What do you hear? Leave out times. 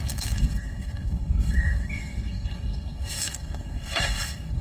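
A pickaxe breaking up clay, rocky ground.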